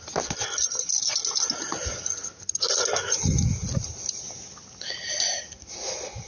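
Small metal fishing tools, pliers and a fish lip-grip, clinking and jangling as they are handled, with scattered clicks and a dull thump about three seconds in.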